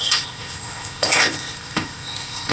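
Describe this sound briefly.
A metal spatula knocking and scraping against a kadai as chicken in gravy, topped with spring onions and mint, is stirred. There are about six sharp knocks.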